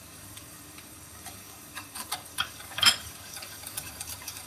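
A wire whisk stirring spices into yogurt in a bowl, its wires clicking against the bowl's side in irregular ticks, with one louder clink about three seconds in. A low steady hum sits underneath.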